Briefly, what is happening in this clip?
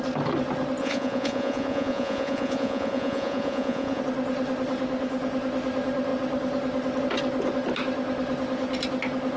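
Tool work on a Volvo VNL760 truck's engine.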